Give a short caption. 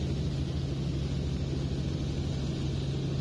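Helicopter engine and rotor noise heard from inside the cabin: a loud, steady drone with a constant low hum that does not change.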